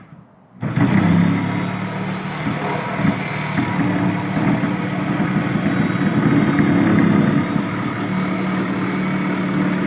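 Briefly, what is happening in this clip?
Corded Sawzall reciprocating saw cutting into a projection TV: a short burst.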